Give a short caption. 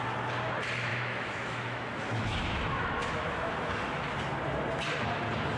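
Ice hockey play in an arena: skates scraping on the ice and sticks and puck clacking several times.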